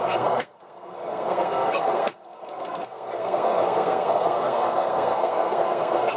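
Hand hammer striking a punch driven into a red-hot mild-steel axe blank on the anvil, punching the axe eye: sharp metallic blows about a second and a half apart, then a pause of about four seconds before another blow near the end. A steady rushing noise fills the gaps between blows.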